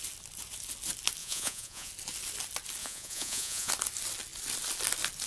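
Parcel packaging crinkling and crackling as hands pull and work at it to get it open, with irregular sharp crackles and a louder one right at the start.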